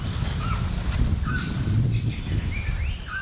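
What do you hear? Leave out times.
Tropical forest ambience: a steady high insect-like whine, with many short, repeated bird calls and a low rumble beneath.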